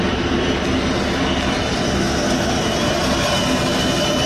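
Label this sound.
machinery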